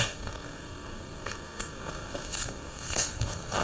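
Trading cards being handled on a playmat: cards picked up and placed with soft rustles, and two sharp clicks, one right at the start and one about three seconds in.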